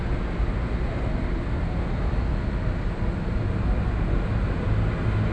Qiyan Station, Taipei City - Platform
in the Platform, Sony PCM D50 + Soundman OKM II